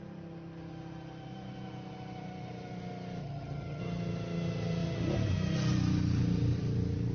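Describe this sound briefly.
A motor vehicle passing close by on a wet road: its engine tone grows louder and falls steadily in pitch.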